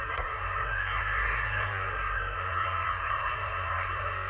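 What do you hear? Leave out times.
RC plane's electric motor and propeller whining steadily, heard from a camera on board, over a low wind rumble on the microphone.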